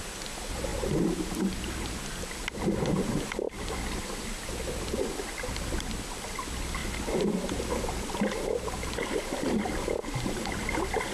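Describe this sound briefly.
Muffled underwater water noise picked up by a submerged waterproof camera.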